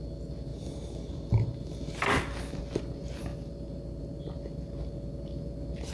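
A beer glass set down on a cardboard coaster on a wooden table with a soft thump, followed about a second later by a short, sharp, noisy sound and a small click, over a faint steady room hum.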